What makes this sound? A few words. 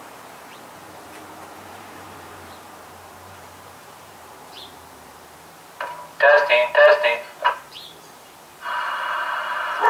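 PA speaker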